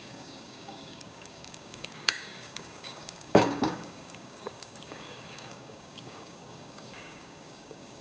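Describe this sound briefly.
Cassava-starch batter rounds frying in oil in a hot skillet, a faint steady sizzle. A metal spoon clicks a few times against the pan.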